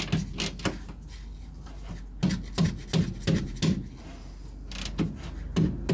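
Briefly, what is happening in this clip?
Hand ratchet wrench clicking in quick runs as the nut on a new rear sway-bar drop link is tightened.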